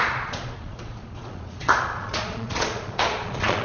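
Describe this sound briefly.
A group of people clapping their hands.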